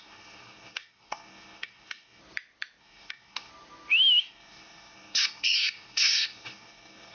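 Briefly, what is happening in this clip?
Siberian Husky cross German Shepherd puppy whining in high-pitched calls.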